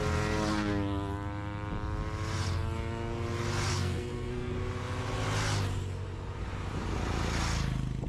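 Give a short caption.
Motorcycle engines running with a steady low rumble.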